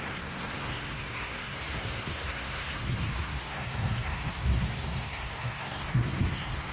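Park water fountain spraying and splashing steadily into its stone basin, a constant rushing hiss. Low rumbles come in during the second half.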